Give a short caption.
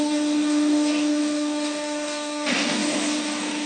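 Gas-cylinder homogenizer running: a steady electric motor hum.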